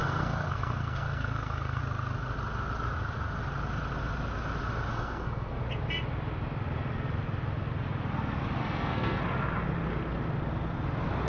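Yamaha Aerox 155 scooter's single-cylinder engine running at speed under a steady rush of wind noise on the microphone. The higher hiss thins out about halfway through.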